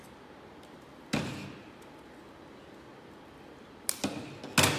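Hand cutters snipping through plastic ties or packaging. There is one sharp snip about a second in, then a quick cluster of snips and clicks near the end, the last the loudest.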